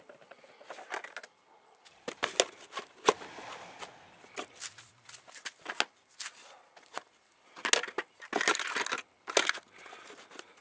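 Hard plastic parts being handled in a plastic toolbox: an irregular string of knocks, clicks and scrapes, thickest about seven and a half to nine seconds in.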